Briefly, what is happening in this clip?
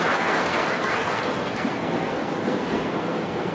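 Audience applauding.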